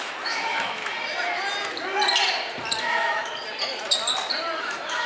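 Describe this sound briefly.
A basketball bouncing on a hardwood gym floor during play, with many short sharp strikes, over spectators' voices echoing in a large gym.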